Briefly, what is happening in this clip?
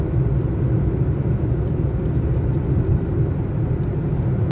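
Steady low rumble of a car's tyres and engine heard from inside the cabin while cruising on an expressway, with a few light thumps along the way.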